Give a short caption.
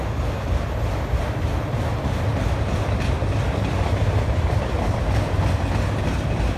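Autorack freight cars rolling slowly past on steel wheels, a steady low rumble of wheels on rail.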